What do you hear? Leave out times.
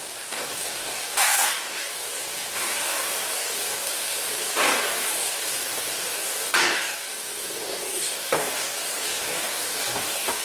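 Scattered light clicks and knocks as wiring connectors and tools are handled under a car, over a steady hiss.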